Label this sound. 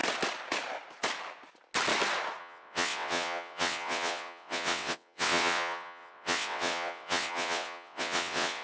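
shotgun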